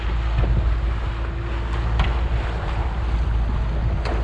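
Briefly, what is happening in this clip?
Boat's outboard motor running steadily under way, with wind buffeting the microphone and the wake's water rushing.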